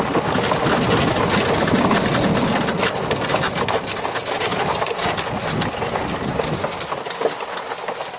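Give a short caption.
Lifted E-Z-GO golf cart driving a dirt trail: a steady rush of tyre and ride noise with many small knocks and rattles.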